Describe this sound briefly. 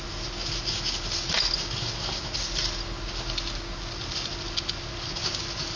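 Pet gerbil scrabbling and nibbling at a piece of orange: irregular small clicks and scratches with a few sharper taps, over a steady hum.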